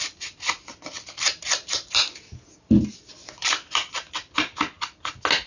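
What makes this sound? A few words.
scissors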